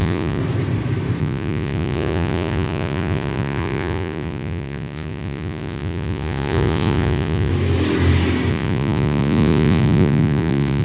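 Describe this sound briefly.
Low drone of a vehicle engine running, swelling and easing in strength.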